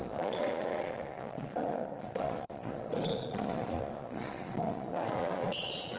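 Irregular thuds echoing in an enclosed racquetball court, about one a second, with short high squeaks of sneakers on the court floor.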